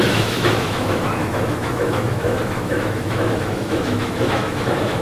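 Mine-ride train cars rolling along their track with a steady rumble.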